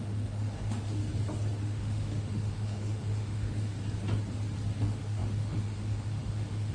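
Water spraying steadily from a hose nozzle onto a cutting board while small fish are scaled with a hand fish scaler, with a few light scraping clicks. A steady low hum runs underneath.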